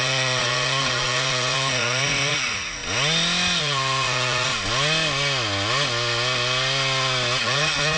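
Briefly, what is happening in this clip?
Two-stroke gas chainsaw running at full throttle while cutting into an oak trunk.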